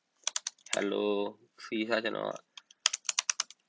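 Typing on a computer keyboard: a few keystrokes about half a second in, then a quick run of about seven keystrokes near the end.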